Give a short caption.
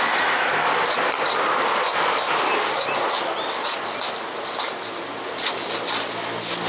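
A cleaver chopping and shaving the husk off a roasted young coconut on a wooden board: a run of sharp, irregular knocks.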